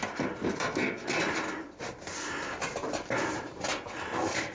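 Steel stovepipe of a Camp Chef Alpine cylinder wood stove being worked down into the stove's pipe collar: irregular metallic clanks and scrapes of metal on metal. The pipe is seating only about half an inch.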